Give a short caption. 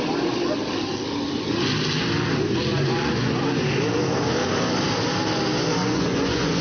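A field of dirt modified race cars' V8 engines running around the oval, their pitch rising and falling as the cars accelerate and ease off through the laps, dipping briefly in loudness a few times.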